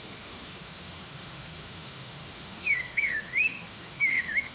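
A songbird calling: a quick run of short, warbling chirps about two and a half seconds in, lasting under two seconds, over a steady high hiss.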